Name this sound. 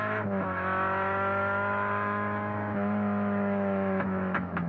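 race car engine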